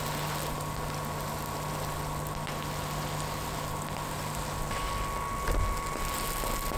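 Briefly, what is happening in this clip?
Hotteok (Korean sweet filled pancakes) sizzling as they fry in oil in a pan, with occasional clicks and scrapes of wooden spatulas flipping and pressing them.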